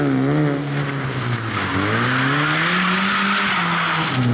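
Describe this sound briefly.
Small hatchback rally cars' engines revving hard on a rally stage, the pitch climbing and dropping over and over with gear changes and throttle lifts, with tyre squeal at times.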